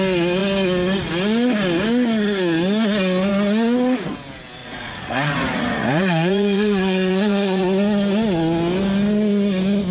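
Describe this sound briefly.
A 2024 KTM 125 SX single-cylinder two-stroke dirt bike engine being ridden hard, revving up and down with the throttle.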